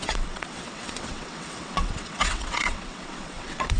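Scattered snaps and crunches of dry sticks and leaf litter being handled and broken, with a few short scrapes of a saw blade digging into the forest floor about halfway through.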